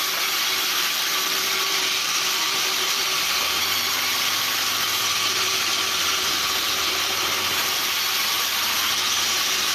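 Vertical band saw running steadily, the blade sawing through a log on the carriage. A deeper low hum joins from about three seconds in and fades near the end as the cut is made.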